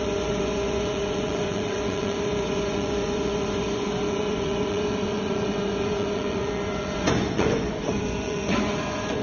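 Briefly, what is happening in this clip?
Hydraulic metal-chip briquetting press running, its hydraulic pump giving a steady hum.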